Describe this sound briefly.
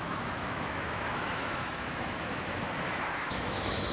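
Busy road traffic.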